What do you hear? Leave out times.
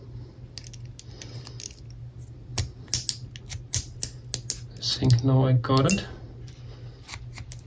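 Sharp, irregular metallic clicks from a padlock's lock core as the plug, with its key in, is worked against the pin stacks inside the cylinder housing; the pins are catching and keep the plug from sliding out.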